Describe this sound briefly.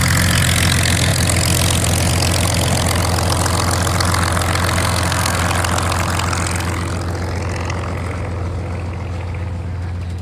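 Curtiss P-40 Warhawk's V12 piston engine running at low taxi power as the fighter rolls past on the runway.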